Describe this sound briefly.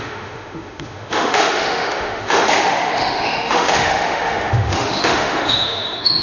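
Squash rally.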